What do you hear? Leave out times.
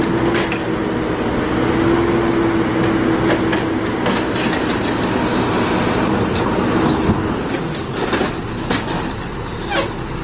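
Mack LE refuse truck with an Amrep automated side-loader running at the curb, its diesel engine revving up and down several times as the hydraulic arm works.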